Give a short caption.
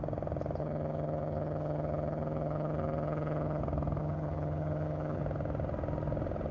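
Aérospatiale AS355F2 Écureuil 2 twin-turbine helicopter coming in on approach to land. The beat of its main rotor and its turbine noise grow steadily louder as it nears.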